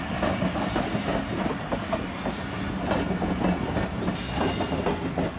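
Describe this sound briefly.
Millat Express passenger coaches rolling past close by, their wheels clattering over the rails.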